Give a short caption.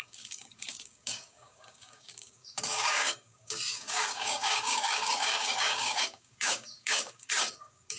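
Metal ladle stirring a creamy liquid in a metal wok: irregular rasping scrapes against the pan, with sharp clinks of metal on metal.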